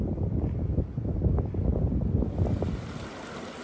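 Wind buffeting the microphone in low, uneven gusts. About two and a half seconds in it gives way to the steady rush of a small creek running over rocks.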